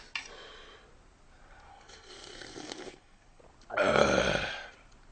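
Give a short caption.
A person slurping ramen broth from a metal ladle.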